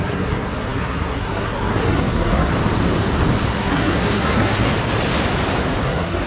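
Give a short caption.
Ocean surf breaking and washing over a rocky reef shoreline in a steady rush, with wind noise on the microphone.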